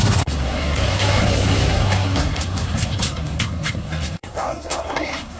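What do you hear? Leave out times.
A spatula stirring and scraping in a metal cooking pot of sardines and vegetables in tomato sauce, with many sharp clicks and knocks against the pot over the sizzle of the cooking food. A low rumble comes and goes and grows louder late on.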